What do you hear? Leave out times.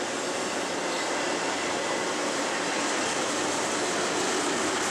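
Freight train of double-stack container well cars rolling steadily past, steel wheels running on the rails.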